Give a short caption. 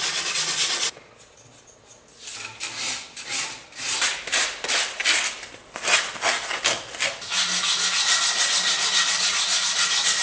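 Hand sanding on the cleaver in rapid back-and-forth rubbing strokes, in several separate bursts.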